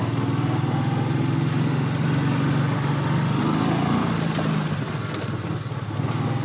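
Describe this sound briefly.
A 4x4's engine pulling as the vehicle accelerates across dirt.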